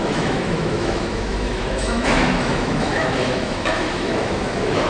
hotel carlton hall dentrée
enregisté sur ares bb le 13 fevrier 2010